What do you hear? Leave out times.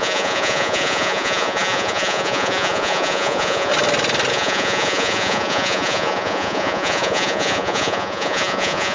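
Roller coaster chain lift carrying the train up the lift hill: a steady mechanical clatter of the chain with rapid, even clicking from the anti-rollback ratchet.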